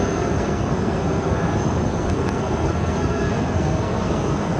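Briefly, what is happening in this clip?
Jet airliner engines running steadily, with a faint high whine.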